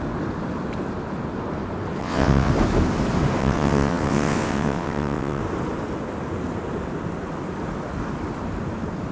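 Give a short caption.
Ocean surf surging and washing over a rocky shore, with wind buffeting the microphone.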